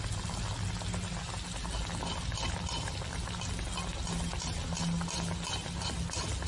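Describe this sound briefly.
An anarasa deep-frying in hot ghee in an aluminium kadhai.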